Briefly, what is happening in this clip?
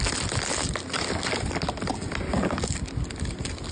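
Shiny plastic gift wrapping being crinkled and torn open by hand, a dense run of short crackles.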